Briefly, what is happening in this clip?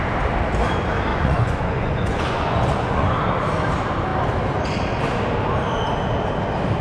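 Busy indoor badminton hall: a steady hubbub of many voices talking at once, with frequent sharp clicks and knocks of rackets striking shuttlecocks and shoes on the wooden courts scattered throughout.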